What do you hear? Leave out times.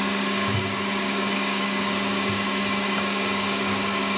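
Metal lathe running at a steady speed, a continuous hum with several steady whining tones from its motor and drive, with the odd faint click.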